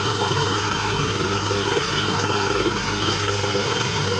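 Single-phase washing-machine wash motor running on its capacitor, giving a steady even mains hum as it turns in the timer's two-way (reversing) wash cycle.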